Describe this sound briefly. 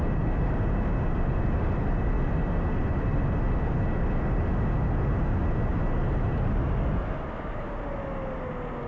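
Heavy wind rush on the microphone at speed over the high, steady whine of a CYC Photon Gen 2 mid-drive e-bike motor pulling near full power at about 38 mph.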